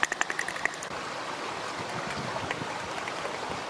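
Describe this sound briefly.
Shallow stream running steadily over rocks.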